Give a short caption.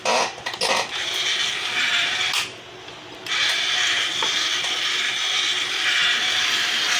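Electric motor and gearing inside a vintage Estrela Amelinha doll running with a steady, slightly wavering whir as it works her arms.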